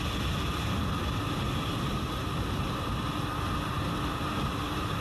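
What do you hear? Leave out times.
Steady running noise of a vehicle travelling along a road: a constant low rumble with a steady hum, and wind on the microphone.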